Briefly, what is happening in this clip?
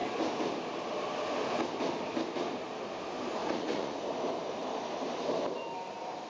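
E4 series double-decker Shinkansen departing, its cars rolling past with a steady rumble of wheels and running gear and scattered clicks from the rails.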